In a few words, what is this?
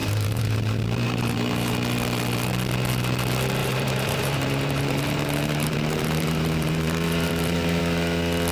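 model airplane engine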